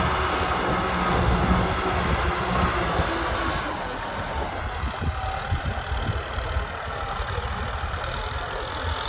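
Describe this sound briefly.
Kubota M6040SU tractor's diesel engine running steadily under load while plowing, with a high whine held over the engine note.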